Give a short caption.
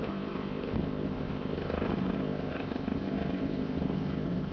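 Helicopter engine and rotors running with a steady hum, growing gradually louder as it comes in to land.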